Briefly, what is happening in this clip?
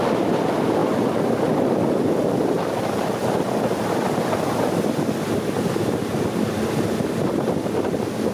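Long-tail boat under way: the steady running of its engine and the rush of water, mixed with wind buffeting the microphone.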